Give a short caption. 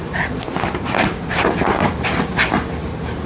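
A small dog rummaging and pawing in its fabric bed.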